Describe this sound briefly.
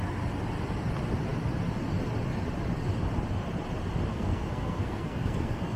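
Steady city street ambience: a low, even hum of road traffic.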